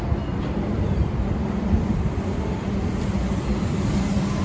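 DART light rail train approaching: a steady low rumble with a faint hum.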